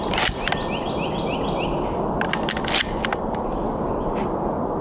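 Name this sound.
clicks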